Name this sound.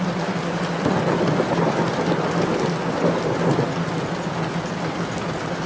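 rain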